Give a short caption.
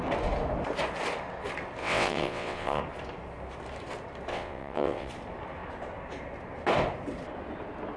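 Heavy chopping blows landing on wood, about six at irregular intervals.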